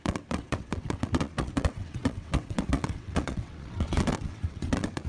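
Fireworks display going off: a rapid, unbroken string of sharp bangs and crackles, several a second, with deep booms underneath.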